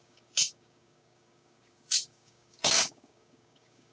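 A handheld lighter being struck to light a cigarillo: two sharp clicks about a second and a half apart, then a longer, louder strike near the end.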